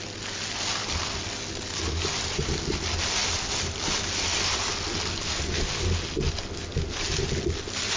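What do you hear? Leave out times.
Thin plastic waste bag crinkling and rustling as a hand inside it moves dressing items about on a paper-covered trolley, with a few light taps.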